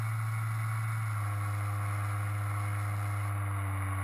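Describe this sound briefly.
Small aircraft engine heard from on board, running steadily.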